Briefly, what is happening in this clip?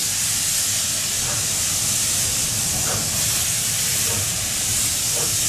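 Steam locomotive.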